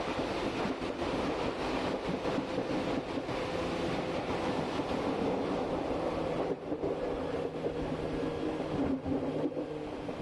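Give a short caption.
Tokyu 8500 series electric train running, heard over the gangway between cars: wheel and rail noise with steady tones from its Hitachi-built field-chopper traction equipment, the low-pitched type.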